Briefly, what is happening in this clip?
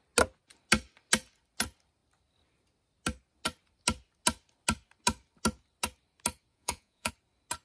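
Hand tool working bamboo in repeated strokes.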